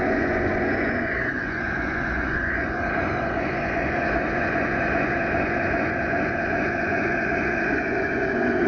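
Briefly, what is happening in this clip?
1/16-scale Tamiya RC Jagdpanther tank driving, a steady mechanical whine that steps up and down in pitch several times as it changes speed.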